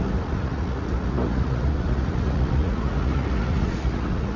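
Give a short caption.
Steady engine drone and road noise inside a moving truck's cab.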